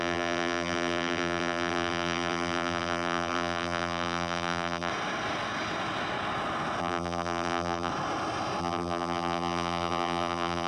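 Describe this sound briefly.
Bombardier Challenger 604 business jet taxiing, its two rear-mounted GE CF34 turbofans running steadily and loud, a continuous rush of jet noise with a high whine on top.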